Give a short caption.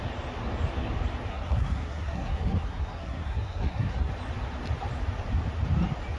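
Wind buffeting the microphone outdoors: an uneven, gusting low rumble over faint open-air background noise.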